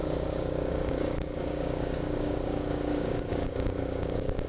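Quad bike (beach ATV) engine running steadily under way on sand, with light clattering near the end.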